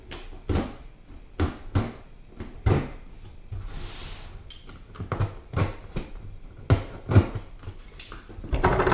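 Cardboard box being cut open with a box cutter and handled: a string of knocks and taps on the cardboard, a short hiss about three and a half seconds in, and louder cardboard rustling near the end.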